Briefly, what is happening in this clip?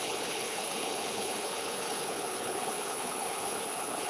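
Airliner jet engines at taxi power.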